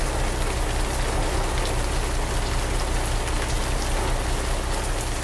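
Steady hiss of rain falling over a constant low rumble, with a few faint ticks and a short high chirp near the end.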